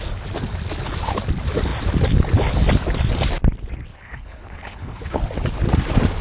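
Water splashing and sloshing around a swimming dog, heard close up from a camera mounted on its back. Just before halfway there is a sharp click, and the splashing turns duller and quieter for about a second as water washes over the camera, then builds again.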